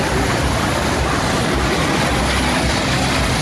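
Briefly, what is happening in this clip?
Street traffic on a wet road: vehicles passing with tyre hiss.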